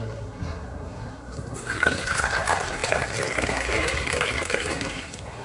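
Hot ginger milk tea poured from a metal pan into a mug, a steady splashing pour that starts about one and a half seconds in and stops about three and a half seconds later.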